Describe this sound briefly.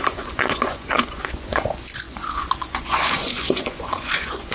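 Eating chocolate cream-filled choux pastry: bites into the pastry and chewing, with frequent irregular mouth clicks and smacks.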